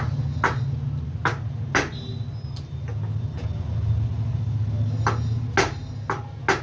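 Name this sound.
metal parts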